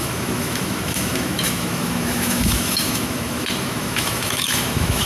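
Large plastic toy building blocks clicking and knocking against each other as a hand picks through and sorts them, in scattered, irregular clacks with a couple of louder knocks.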